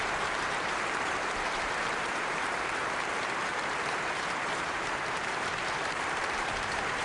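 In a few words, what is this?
audience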